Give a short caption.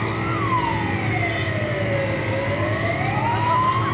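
Emergency vehicle siren wailing.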